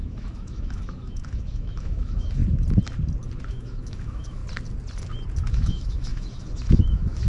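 Footsteps on asphalt at a steady walking pace, with occasional low rumbles about two and a half seconds in and again near the end.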